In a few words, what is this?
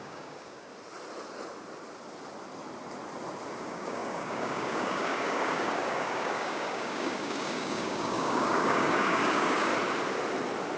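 ocean waves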